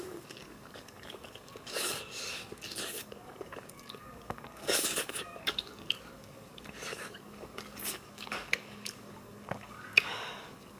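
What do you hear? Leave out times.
Close-miked chewing and biting of soft spicy pig brains in chili oil.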